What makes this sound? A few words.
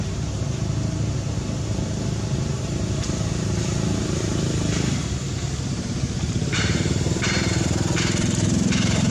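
engine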